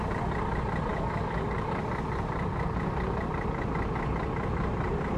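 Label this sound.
vehicle engine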